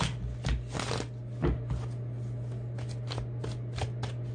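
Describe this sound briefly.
A tarot deck of card stock being shuffled by hand.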